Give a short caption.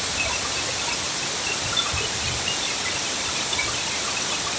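Waterfall running steadily into its plunge pool: a constant, even hiss of falling water.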